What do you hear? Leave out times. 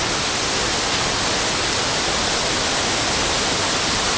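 Steady rush of Iguazu Falls, a huge volume of water pouring over the falls, heard as a dense, unbroken noise from deep lows to high hiss.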